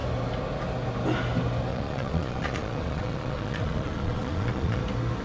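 Light, scattered clicks and taps of plastic toilet fill valve parts being handled under the tank, over a steady low hum.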